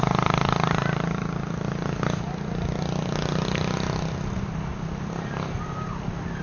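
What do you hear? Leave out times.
Steady wind rumble on the microphone of a moving bicycle, with a motorcycle passing close alongside.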